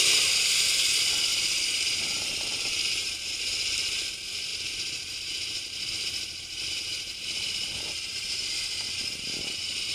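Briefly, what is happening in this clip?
Quad bike (ATV) engine running under throttle as it is ridden through a shallow stream and along a muddy trail.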